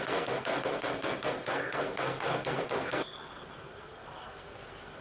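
A metal meat mallet pounds a raw chicken breast on a wooden cutting board in a fast, even run of sharp strikes, about five or six a second. The strikes stop suddenly a little over three seconds in.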